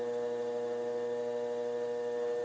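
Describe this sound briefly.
Electric potter's wheel motor running at a steady speed: a continuous, unchanging hum.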